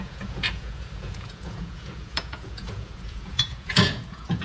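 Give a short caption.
Irregular clicks and knocks of hand tools and car suspension parts being handled while a rear shock absorber and upper control arm are removed, over a steady low hum.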